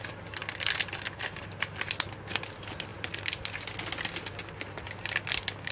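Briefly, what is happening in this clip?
Clear plastic packaging pouch crinkling and crackling in the hands as a solder-paste syringe is worked out of it, in quick irregular crackles.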